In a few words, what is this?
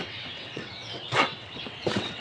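footsteps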